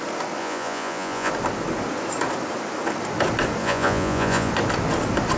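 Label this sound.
mounting hardware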